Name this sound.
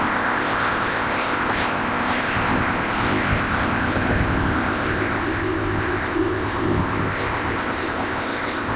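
background noise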